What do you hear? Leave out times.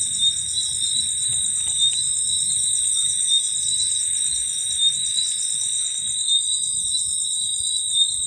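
Crickets chirping in a steady, high-pitched, finely pulsing trill.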